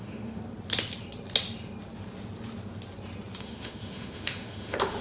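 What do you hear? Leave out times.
Kitchen shears snipping through snow crab leg shells, the shell cracking.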